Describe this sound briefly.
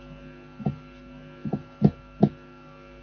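Steady electrical hum in the call's audio, with a handful of brief soft knocks or clicks scattered through it.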